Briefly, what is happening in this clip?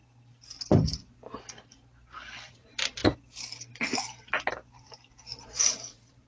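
Craft supplies handled on a tabletop: scattered clicks, taps and rattles of small beads and gems in a jar and items being set down.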